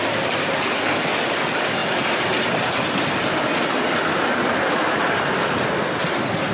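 Bicycles rattling over cobblestones as they ride past, a steady clattery rumble that swells a little about three and a half seconds in.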